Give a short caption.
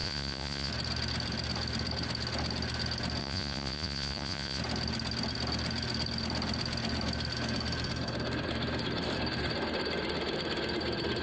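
Milling machine running with a fly cutter skimming the deck face of a Kawasaki X2 650 aluminium cylinder block, a steady machining sound with a rapid knocking chatter from the interrupted cut.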